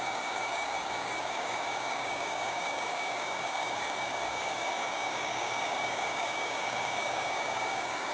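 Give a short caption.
Hand-held hair dryer switching on and running steadily, blowing air to dry wet acrylic paint on a canvas board, with a steady high whine over the rush of air.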